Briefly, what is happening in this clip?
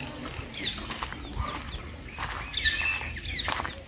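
Animal calls.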